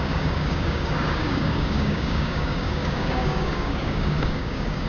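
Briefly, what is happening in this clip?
Shopping-centre ambience: a steady background wash with a low hum and faint, indistinct voices of people around.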